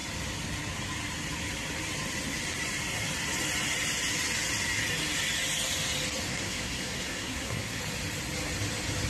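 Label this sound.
steam locomotive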